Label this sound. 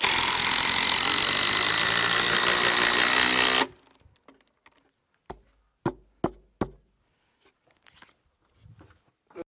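power tool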